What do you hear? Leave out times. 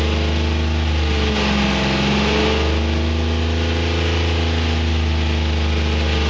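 Car engine idling steadily.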